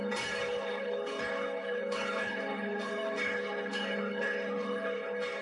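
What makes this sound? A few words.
church bell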